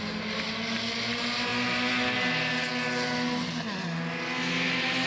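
Several small race cars passing close at high revs, their engines running together at full throttle. The engine note drops in pitch twice, about two and a half and four seconds in.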